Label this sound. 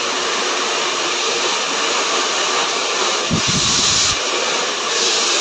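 hair dryer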